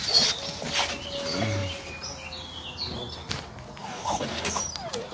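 Presa Canario puppies whining: one long, drawn-out whine that sinks slowly in pitch, then a few short whimpers near the end, among scattered light knocks.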